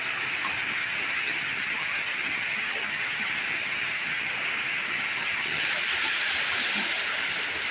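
Steady rushing of water flowing in a shallow irrigation canal, a little louder about six seconds in.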